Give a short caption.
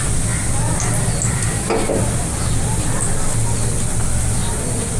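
Hot frying oil in a steel kadhai sizzling faintly and steadily while fried potato cutlets drain in a wire skimmer above it.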